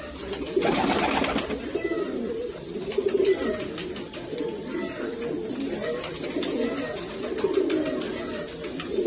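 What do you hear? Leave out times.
Afghan-breed domestic pigeons cooing continuously in a small loft, one low coo overlapping the next.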